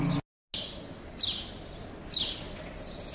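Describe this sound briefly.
Small birds chirping outdoors.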